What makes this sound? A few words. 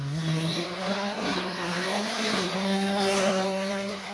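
rally car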